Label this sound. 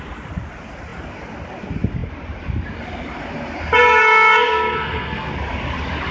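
car horn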